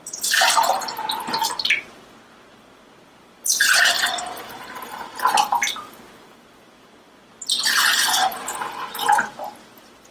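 Clear liquid poured from a pitcher into three tumblers in turn, each pour lasting about two seconds with short silent gaps between.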